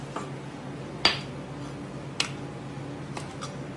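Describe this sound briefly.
Chef's knife clicking and scraping against a plastic cutting board while filleting small fish, with a few sharp clicks.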